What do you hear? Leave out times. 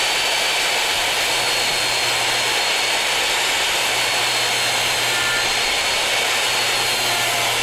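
A few light clicks.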